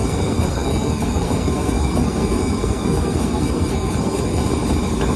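Gas torch burning with a steady rushing flame.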